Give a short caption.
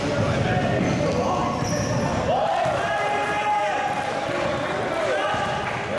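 Basketball being dribbled on a hard indoor court, with repeated bounces, short high-pitched sneaker squeaks and players' indistinct calls echoing in a large sports hall.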